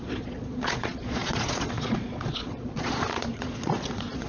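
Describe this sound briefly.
Lay's potato chips being chewed: faint, irregular crunching.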